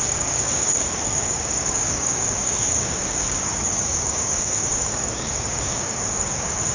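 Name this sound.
insects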